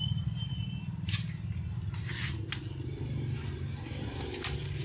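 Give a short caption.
Scattered clicks and taps of metal tongs on a plate and of a foam takeaway box being handled.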